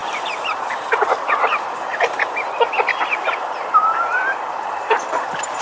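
A flock of chickens clucking softly while feeding, short clucks scattered through, with one short rising call about three and a half seconds in.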